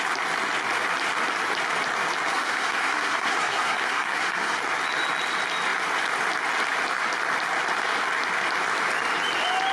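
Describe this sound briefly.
Concert audience applauding steadily for the band, with a few brief calls from the crowd standing out above the clapping.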